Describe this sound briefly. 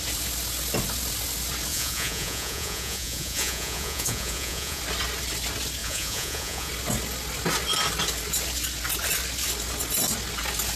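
Dishes being washed by hand at a kitchen sink: tap water running steadily.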